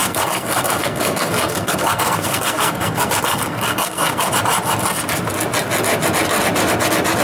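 Emery cloth being worked around the cut end of a copper water pipe in quick, repeated rasping strokes, sanding it clean and shiny to take a compression fitting.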